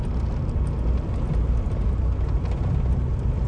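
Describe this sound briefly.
Inside a vehicle's cab driving along a rough dirt track: a steady low rumble of engine and tyres, with small rattles and clicks from the cab throughout.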